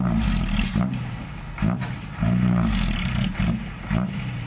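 Isuzu Deca dump truck's diesel engine revving up and dropping back in several bursts while the raised tipper bed dumps a heavy load of wet clay.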